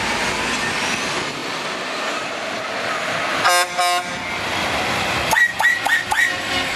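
A MAN heavy truck with a loaded flatbed pulling away, its diesel engine running steadily. About three and a half seconds in comes a short double blast on a truck horn. Two seconds later come four quick, high-pitched toots.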